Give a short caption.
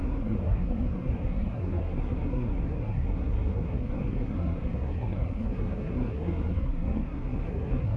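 Car cruising steadily on an expressway: an even, unbroken rumble of road and tyre noise with a faint steady hum.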